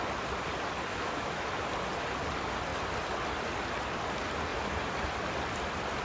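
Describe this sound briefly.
Shallow, rocky creek rushing over and between stones, a steady, even rush of flowing water.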